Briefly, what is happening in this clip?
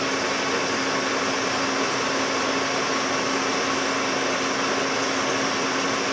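Metal lathe running and taking a roughing cut of 50 thousandths a side on a jack screw: a steady machine drone with a constant hum.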